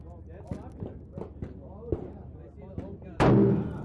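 A single shot from a Winchester XPR bolt-action hunting rifle about three and a half seconds in. It is a sharp, loud report that echoes and dies away over about half a second.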